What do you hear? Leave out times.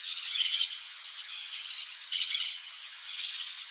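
Birds calling in the background.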